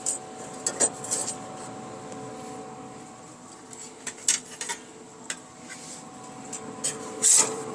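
Metal spatula clicking and scraping against a pellet grill's grates and a sheet pan, a few scattered sharp clicks with the loudest near the end, over the faint steady hum of the grill's fan.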